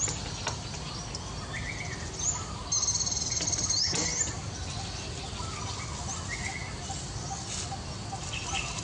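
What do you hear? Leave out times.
Small birds chirping now and then, short high calls over a steady low rumble.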